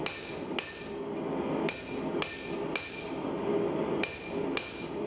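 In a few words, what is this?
hammer on anvil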